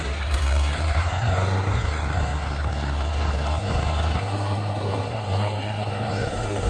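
Dutra tractors' diesel engines running hard under full throttle, a deep heavy drone. The note drops and eases about four and a half seconds in as the tractor slows.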